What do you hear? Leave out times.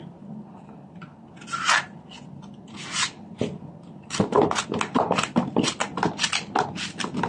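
Paring knife cutting fresh zucchini into small chunks by hand: a run of short, crisp cutting clicks, with pieces falling into a plastic bowl.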